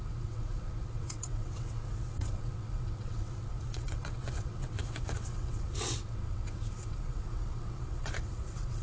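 Typing on a computer keyboard: sparse, irregular keystrokes over a steady low hum, with one sharper knock about two seconds in.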